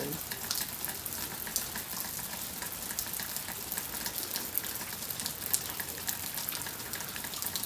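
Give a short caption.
Freezing rain falling, a steady crackling patter of many small drops ticking on ice-glazed branches and frozen ground.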